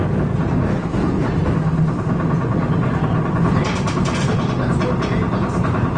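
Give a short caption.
Electric streetcar running along its rails.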